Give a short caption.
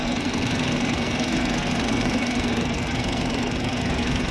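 The small gasoline engine of a SnowDog tracked snow machine running steadily under load as the machine drives across grass.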